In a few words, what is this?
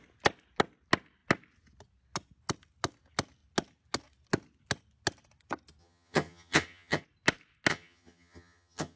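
hatchet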